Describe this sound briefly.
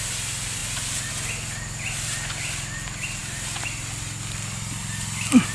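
Steady low drone of the Robin petrol engine driving the high-pressure washer pump that feeds the spray hose.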